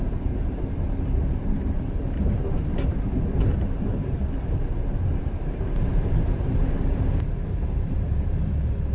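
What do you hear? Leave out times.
Passenger sleeping car of a moving train, heard from inside the carriage: a steady low rumble of wheels on rails.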